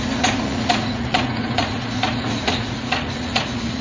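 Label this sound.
garage door opener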